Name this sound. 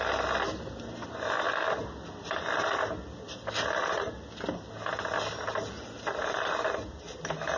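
gearbox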